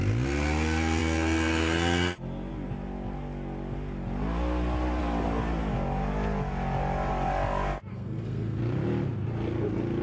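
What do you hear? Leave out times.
Side-by-side off-road vehicle engines running and revving as they climb a rocky dirt trail.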